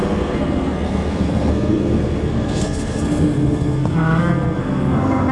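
Dramatic film score: a loud rumbling swell with a brief shimmer about two and a half seconds in, then low sustained string notes entering about three and a half seconds in.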